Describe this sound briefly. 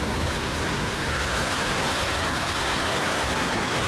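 Ocean surf washing on a shore, a steady rush of water noise.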